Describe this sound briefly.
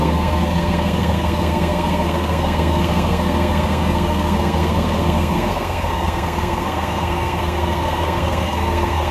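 Diesel engine of a truck-mounted hydraulic crane running steadily as it holds and swings a suspended boat.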